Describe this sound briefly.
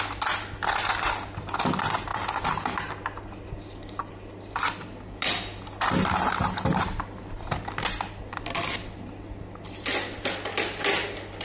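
Hard plastic toy train being handled and turned over: many short clicks, taps and rattles of plastic parts, as its battery compartment cover is worked off.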